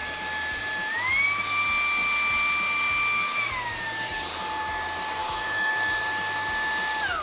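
The Wyze Handheld Vacuum's brushless DC motor running with a steady high whine. About a second in, the pitch steps up as it switches to the stronger burst mode. It drops back to the normal setting about 3.5 s in, then spins down and stops just before the end.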